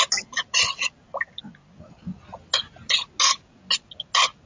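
Spoon stirring chunky soup in a stainless steel pot: a scattered run of short scrapes and clinks against the pot.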